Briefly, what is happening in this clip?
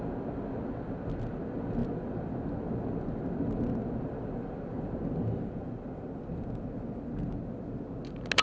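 Steady road and tyre noise inside a car cruising on a freeway.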